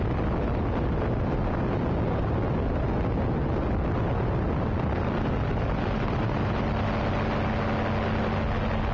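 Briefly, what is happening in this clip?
Loud wind rush on the microphone during flight in a light aircraft, with the aircraft's engine droning at a steady pitch.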